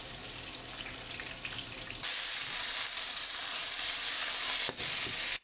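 Eggplant pieces deep-frying in hot oil, a steady bubbling hiss with crackles. About one and a half seconds in it changes to a louder, brighter sizzle of fried eggplant being stirred in a hot frying pan, which cuts off suddenly near the end.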